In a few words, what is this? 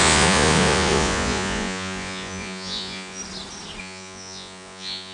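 car engine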